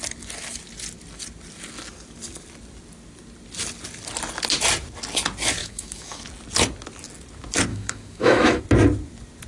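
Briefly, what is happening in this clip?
Hands squishing and kneading glossy slime mixed with foam beads, glitter and sequins: a string of crackling, sticky clicks and squelches.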